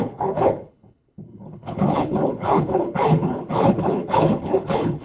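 Flat metal hand file scraping back and forth along the edge of a fiberglass hull layup, trimming away the thin resin and gelcoat buildup on the masking-tape boundary, about three strokes a second. The filing pauses briefly about half a second in, then carries on.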